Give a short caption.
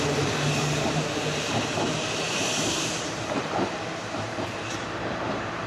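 Manx Electric Railway tram, power car 32 hauling trailer 57, running past close by. Its electric motors hum at a steady low pitch and its wheels click over the rail joints.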